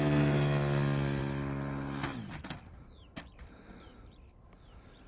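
Radio-controlled warbird's model engine running loud and steady as the plane rolls down the runway, its pitch sinking slightly before it fades out about two seconds in. A few short, high, falling chirps from a bird follow in the quieter part.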